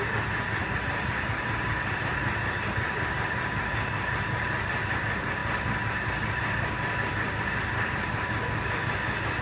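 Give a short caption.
A commuter train carriage heard from inside: a steady low rumble with a thin, constant whine over it, unchanging throughout.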